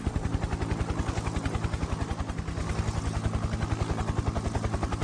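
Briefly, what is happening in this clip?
Helicopter in flight: a rapid, even beat of rotor blades over a steady engine drone.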